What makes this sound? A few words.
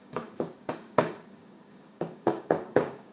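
tapping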